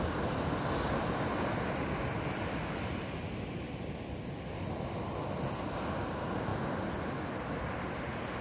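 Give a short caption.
Surf breaking on a sandy beach in a rough post-typhoon sea.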